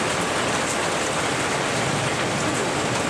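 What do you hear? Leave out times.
Heavy thunderstorm rain falling steadily in a dense hiss.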